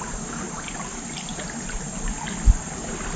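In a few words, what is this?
insects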